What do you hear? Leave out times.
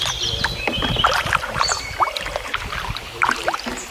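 Canoe being paddled.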